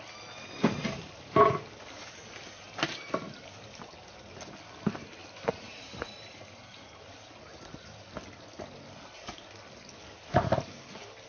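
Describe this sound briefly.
Rustling and scattered knocks of a white plastic sheet being spread and smoothed out by hand on dirt, over steady background noise.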